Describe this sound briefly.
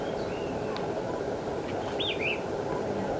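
A few short, high bird chirps.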